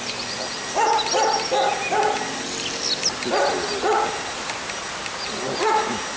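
German Shepherd dog giving faint short barks: four in quick succession about a second in, then a few single ones spaced out.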